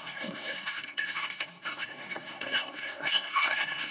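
Metal spoon stirring a brown paste in a stainless steel tumbler, with quick scrapes and clinks against the sides that grow louder in the last second or so.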